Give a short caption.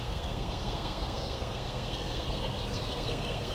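A dense, unbroken chorus of many short, high chirping animal calls over a low steady rumble.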